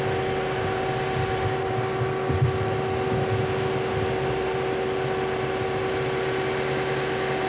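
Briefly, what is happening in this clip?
A machine running steadily.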